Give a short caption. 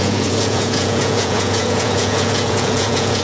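Old Farmall 806 tractor engine running steadily under load while pulling a hay baler in the field.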